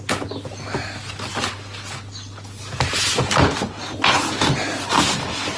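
Printed cardboard sleeve scraping as it slides off a hard plastic carry case, with rustling and a few sharp knocks of the plastic case being handled. The loudest knocks fall a little before and after three and a half seconds in.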